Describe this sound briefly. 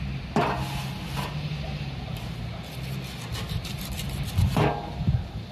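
A knife sawing and scraping through a nurse shark's tough, rough skin to cut off its fins.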